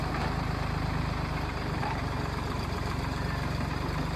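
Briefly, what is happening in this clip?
SAME Fox crawler tractor's diesel engine running steadily at low revs as the small tracked tractor creeps along.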